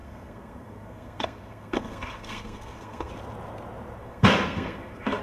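Skateboard on a rooftop: a few light knocks and clacks of the board, then one loud board slap a little past halfway, followed by a smaller one shortly after.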